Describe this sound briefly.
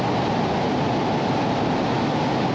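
Skeeter bass boat running at speed: a loud, steady rush of wind, water and motor noise.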